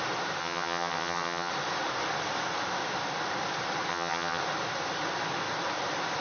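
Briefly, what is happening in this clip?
Fast-flowing river water rushing over shallow rapids, a steady, unbroken rush of water noise.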